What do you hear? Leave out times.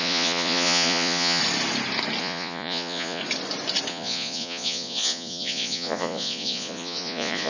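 Palm sugar, water and peanuts being worked on a ceramic plate with a wooden pestle to make peanut sauce: wet sloshing and grinding over a steady noisy background.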